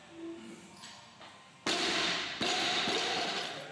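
Barbell loaded with rubber bumper plates dropped from overhead onto the lifting platform: a heavy thud about two seconds in, then a second impact as it bounces, with the bar and plates rattling and ringing afterward.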